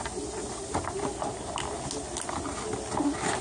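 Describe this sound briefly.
Hard plastic earbud packaging being handled and pried apart as the earbuds and their cable are worked out of it: irregular clicks, knocks and crackles.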